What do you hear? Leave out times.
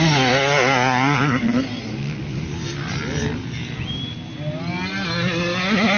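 Motocross motorcycle engines revving hard, the pitch wavering up and down as the throttle is worked.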